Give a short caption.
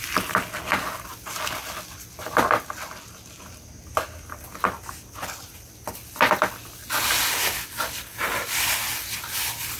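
Heart-shaped naphthalene mothballs being crushed and crumbled into powder between gloved hands: gritty crunching and crackling in bursts.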